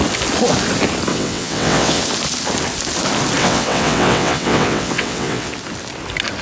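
Boots sliding and skidding down a loose scree slope, with gravel and small stones rattling and clattering in a dense patter. One sharper knock of a stone comes about six seconds in.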